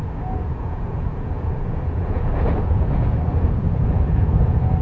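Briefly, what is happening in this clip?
Duronto Express passenger train running at speed, heard from aboard a coach.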